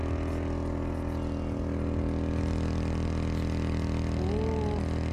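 Motorized bicycle's small petrol engine running steadily. Its pitch rises a little at the start, then holds even.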